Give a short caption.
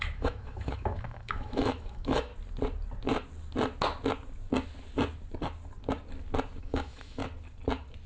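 Close-miked eating sounds.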